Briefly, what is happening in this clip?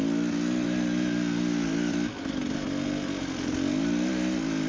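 A Husqvarna TE 300 two-stroke enduro dirt bike's single-cylinder engine being ridden, revving up and down over and over with the throttle.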